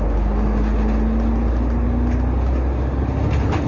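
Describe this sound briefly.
Diesel engine of an Alexander Dennis Enviro500 MMC double-decker bus, heard from inside the bus. It idles steadily.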